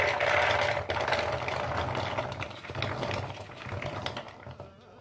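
Soaked chickpeas pouring from a plastic colander into a plastic mixing bowl: a dense clatter of many small hard pieces, loudest at first and thinning out toward the end.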